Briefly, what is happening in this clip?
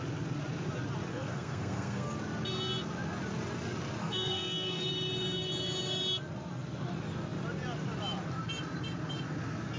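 Loud, steady din of a large marching crowd, many voices at once. Vehicle horns toot briefly now and then.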